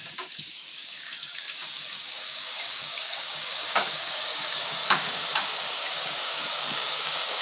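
Boondi batter dripping through a perforated ladle into hot oil in a wok, the oil sizzling and growing steadily louder as more drops fry. A few sharp clicks come about three and a half and four and a half seconds in.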